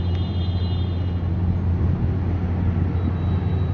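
Steady low background rumble of motor traffic, with a brief high-pitched chirp in the first second or so.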